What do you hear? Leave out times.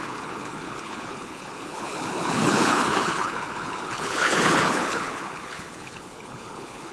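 Ocean waves washing in and out.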